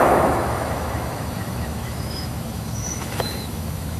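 The echo of a Hotchkiss M1914 machine gun burst in 8mm Lebel dying away over the first second. Then a quiet open field, with a few faint, short bird chirps and a faint tick about three and a half seconds in.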